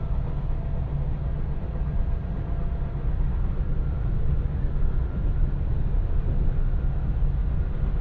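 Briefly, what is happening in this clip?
Running noise of a JR West 221 series electric train, heard on board.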